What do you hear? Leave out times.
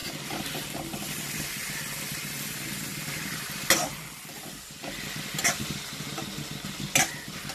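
Masala-coated chicken sizzling in oil in a black kadai as a metal spatula stirs and turns it.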